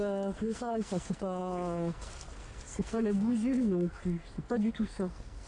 Agnès revient dans l'ancienne école, lieu de son enfance.
Dans le cadre de l’appel à projet culturel du Parc naturel régional des Ballons des Vosges “Mon village et l’artiste”